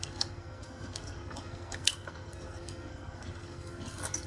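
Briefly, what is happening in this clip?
Corn dogs being bitten and chewed close to the microphone: crisp crunches of fried batter crust, one coated in cornflakes, scattered irregularly over a steady low hum.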